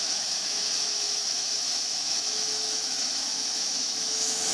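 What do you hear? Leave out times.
Airbus A340-600's four Rolls-Royce Trent 500 jet engines running at low power, a steady high hiss and whine with a faint low hum.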